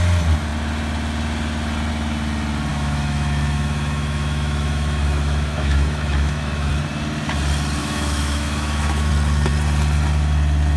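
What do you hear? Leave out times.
Bobcat 430 mini excavator's diesel engine running steadily while the machine moves and swings on the gravel.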